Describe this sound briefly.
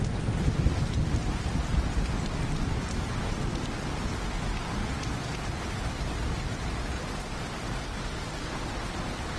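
Heavy thunderstorm rain pouring down steadily in wind.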